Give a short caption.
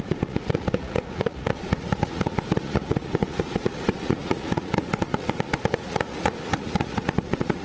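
Tube fireworks (tsutsu hanabi) spouting sparks.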